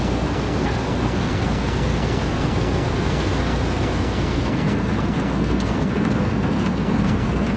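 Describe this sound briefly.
A New Idea two-row corn picker working through standing corn.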